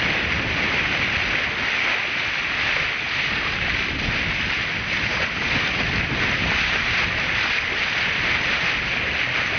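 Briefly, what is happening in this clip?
Steady rush of water along a sailing yacht's hull as it cuts through the sea, the bow wave hissing, mixed with wind on the microphone.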